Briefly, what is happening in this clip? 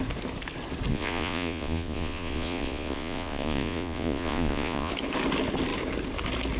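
Dartmoor Primal mountain bike being ridden along a singletrack trail: steady tyre rolling noise with a low hum, and many small rattles and knocks from the bike over rough ground.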